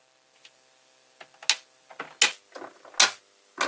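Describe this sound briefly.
Magnetic balls clicking and clattering as they are handled and snapped together.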